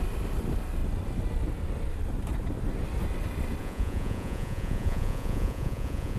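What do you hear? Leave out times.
Yamaha Ténéré 700 motorcycle riding at speed: wind rushing over the helmet microphone, with the bike's parallel-twin engine running underneath.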